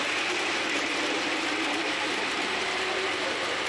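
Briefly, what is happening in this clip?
Model railway freight train running along the track: a steady clatter of small wagon wheels on the rails with the locomotive's motor running underneath.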